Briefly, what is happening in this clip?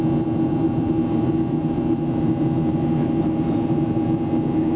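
Boeing 737-800 cabin noise heard beside the wing: the CFM56-7B turbofans running at climb power after take-off, a steady drone of a few held tones over a broad rush of airflow.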